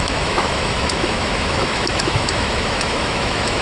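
Wooden jigsaw puzzle pieces clicking lightly against each other and the table as they are handled and fitted, scattered single taps with the loudest few near the start, over a steady hiss.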